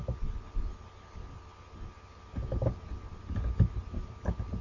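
Muffled, irregular knocks of typing on a computer keyboard and mouse clicks, picked up by a desk microphone. A steady faint electrical whine runs under them.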